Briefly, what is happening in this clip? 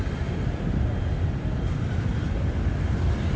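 City street traffic: a steady low rumble of vehicle engines.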